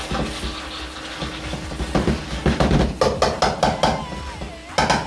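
Cooking utensils knocking and scraping against a large aluminium pot as chicken is stirred and turned in its onion sauce. In the middle comes a quick run of clinks, about four or five a second, and near the end one louder knock.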